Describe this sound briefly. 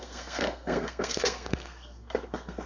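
Cardboard box and packaging being handled and opened.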